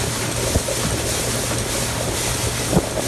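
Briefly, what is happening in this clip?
Motorboat running on open water: a steady low engine hum under wind rushing over the microphone, with a few sharp knocks now and then.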